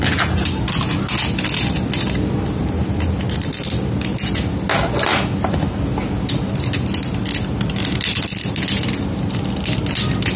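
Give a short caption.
Tamiya Mini 4WD plastic chassis and propeller shaft being handled and fitted together by hand: irregular small plastic clicks, taps and light rattles.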